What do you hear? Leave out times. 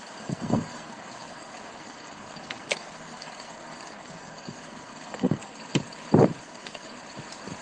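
Steady electrical hum with a high whine, under scattered knocks and clicks of a TV mainboard and tools being handled on a wooden workbench.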